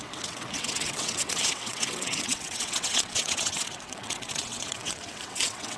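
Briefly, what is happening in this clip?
Jewellery being handled and arranged on a cloth.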